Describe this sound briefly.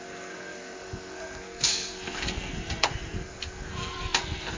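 Sheep bleating while the metal gates of a sheep weigh-and-draft crate clank as the animals pass through.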